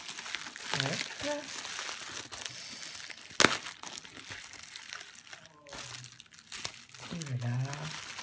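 Plastic bubble wrap crinkling and rustling as it is peeled off a wrapped gift by hand, with many small crackles and one sharp snap about halfway through.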